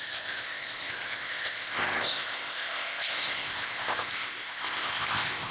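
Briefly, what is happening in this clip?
Pickup truck crawling slowly over rough, rocky dirt, its engine humming low under the crunch and crackle of tyres rolling over gravel and debris.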